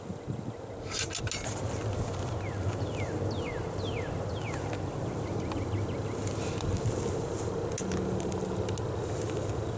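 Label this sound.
musket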